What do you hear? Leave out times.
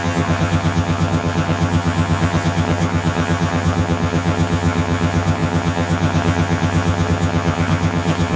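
Small engine of a motorized outrigger boat running steadily under way, with an even, fast pulsing beat.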